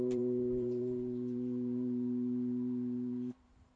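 A single sustained pedal steel guitar note, played from an autosampled keygroup program on an Akai MPC Live II: it holds steady while its upper overtones fade, then cuts off suddenly about three and a half seconds in.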